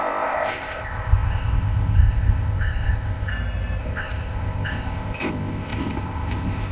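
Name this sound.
diesel locomotive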